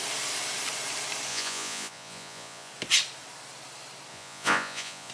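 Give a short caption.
Diced onion and bell peppers sizzling in a stainless steel saucepan, a steady hiss.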